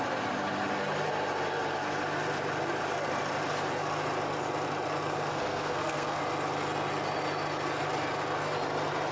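Whirlpool AWM5145 front-loading washing machine running, a steady motor hum with wet laundry turning in the drum.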